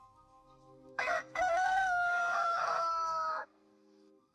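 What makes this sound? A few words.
rooster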